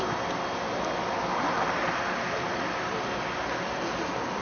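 Steady outdoor crowd ambience: a continuous hum of background noise with faint, indistinct voices of people waiting around.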